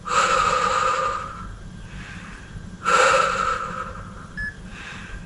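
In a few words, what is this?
breathing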